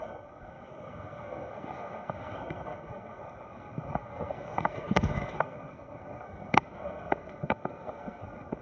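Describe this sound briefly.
Choppy sea washing steadily against a rocky shore.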